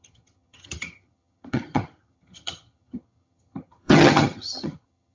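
Scattered clicks and knocks from handling computer and streaming equipment at a desk, with a louder thump about four seconds in.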